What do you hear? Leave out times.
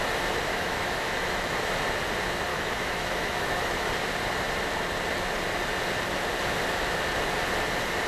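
Electric motor and propeller of a Dynam Hawk Sky RC glider in cruising flight, picked up by its onboard camera: a steady whine over the rush of wind.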